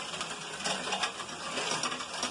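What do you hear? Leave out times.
A LEGO Technic great ball contraption loop running: motor-driven plastic gears, conveyor belts and stepper lifters clatter while plastic balls roll and knock through the modules, making a dense, continuous rattle of small clicks.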